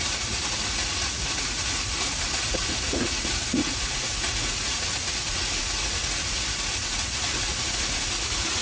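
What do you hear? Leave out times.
Steady hiss of the graffiti-removal robot's paint spray gun, starting suddenly as it is switched on.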